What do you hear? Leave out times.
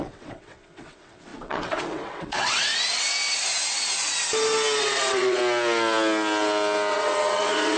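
A few knocks and clicks as boards are handled.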